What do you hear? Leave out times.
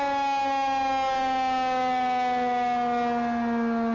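Outdoor civil-defense warning siren sounding loudly and winding down.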